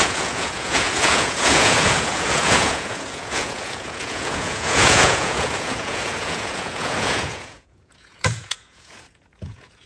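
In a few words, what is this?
tarp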